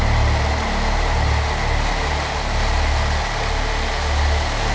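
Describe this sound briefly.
Piston engine of an F4U-4 Corsair, a Pratt & Whitney R-2800 radial, heard from inside the cockpit in flight: a steady, pulsing low drone under rushing air.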